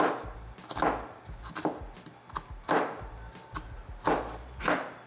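Chef's knife slicing down through a halved red onion onto a cutting board, one sharp chop about every three-quarters of a second, about eight in all. These are the cross-cuts that turn the scored onion into a fine dice.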